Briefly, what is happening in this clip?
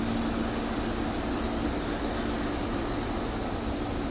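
Meitetsu express train running through at speed.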